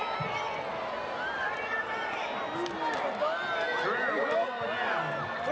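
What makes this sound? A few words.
crowd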